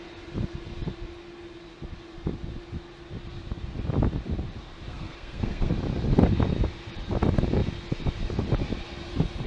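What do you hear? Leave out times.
Taxiing twin-engine jet airliners at low idle thrust: a steady engine hum with a faint high whine. Irregular gusts of wind buffet the microphone throughout and are the loudest sound.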